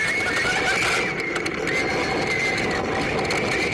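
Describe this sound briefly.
Steel roller coaster train running fast through its course: loud rushing wind and rattling of the train on the track, with a high wavering squeal that comes and goes.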